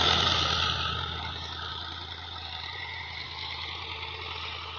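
Fiat tractor's diesel engine running steadily under load as it pulls a tine cultivator through the soil, growing quieter over the first two seconds as it moves away, then holding a steady hum.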